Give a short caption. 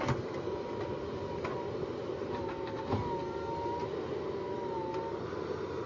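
JCB 3DX Super backhoe loader's four-cylinder diesel engine running under load with its hydraulics working the backhoe arm, a whining tone that wavers in pitch as the controls are worked. Occasional sharp knocks stand out over the steady machine noise.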